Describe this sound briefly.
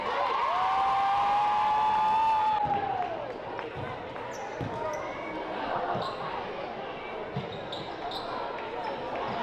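A basketball being dribbled on a hardwood gym floor, among echoing voices of players and spectators.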